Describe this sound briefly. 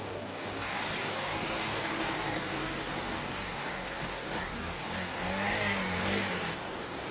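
Outdoor sound from several shots cut together.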